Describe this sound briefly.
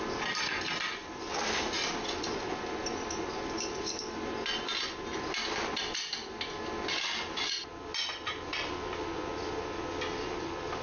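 Aluminium bars, bolts and a cast aluminium hinge clinking and clattering against each other and the concrete floor as they are handled and fitted together.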